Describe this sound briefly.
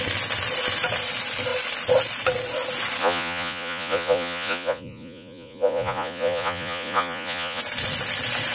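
Carrot and bell pepper pieces sizzling in hot oil in a nonstick frying pan, with a wooden spatula scraping and tapping against the pan as they are stirred.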